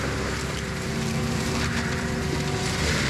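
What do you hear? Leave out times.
ASV RT-120 tracked loader's diesel engine working hard under load while driving a Fecon forestry mulcher head through brush, a steady loud drone whose pitch shifts slightly a couple of times.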